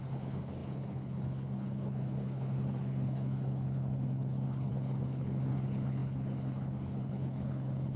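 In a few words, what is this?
engine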